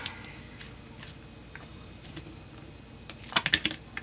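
Light clicks and taps of small jar lids being pressed onto paper and set down on the craft table, mostly in a quick cluster near the end, otherwise faint.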